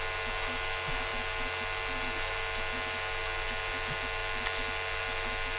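Steady electrical hum and hiss made of many unchanging tones, with a faint low blip about every three seconds. It sounds like mains hum or interference in the audio feed rather than any sound from the game.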